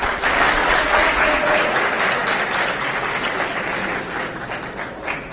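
Audience of students applauding, many hands clapping together; the applause starts at once and slowly dies away toward the end.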